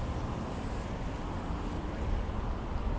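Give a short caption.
City street traffic noise: a steady low rumble of passing vehicles.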